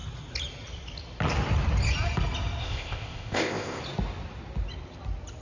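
Volleyball being played on a hardwood gym floor: the ball is struck hard three times, about a second apart, each slap echoing in the large hall.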